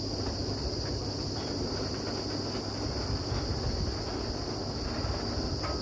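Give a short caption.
Truck-mounted borewell drilling rig's engine running steadily.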